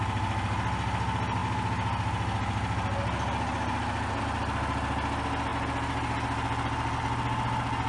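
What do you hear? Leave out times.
The 13 hp single-cylinder petrol engine of a Motor Sich walk-behind tractor, running steadily at idle.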